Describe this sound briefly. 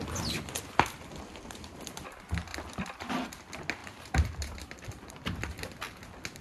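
Tar paper on a roof crinkling and rustling as it is handled and walked on, with scattered light taps and knocks.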